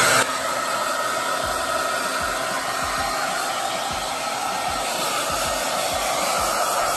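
Handheld hair dryer blowing on a wet puppy's coat. It starts suddenly, louder for the first moment, then runs steadily with a constant whine over the rush of air.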